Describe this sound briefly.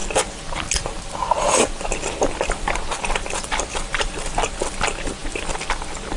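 Close-miked chewing of grilled onion and spicy bibim naengmyeon noodles: wet crunching and smacking, a dense run of small crisp clicks.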